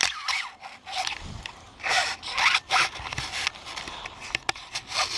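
Paraglider landing on dry grass: a run of sharp scraping, rustling bursts as the harness, lines and nylon wing brush and drag over the dry grass, after a little wind noise at the start. The sound cuts off suddenly at the end.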